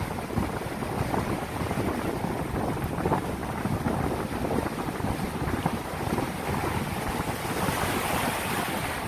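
Ocean surf breaking and washing over the sand, a steady rush of water that swells louder about seven and a half seconds in.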